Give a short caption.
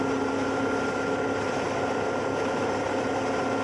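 Motorcycle engine running steadily at cruising speed, its pitch drifting slowly up and down, under a constant rush of wind and road noise, as heard from on board a moving motorcycle.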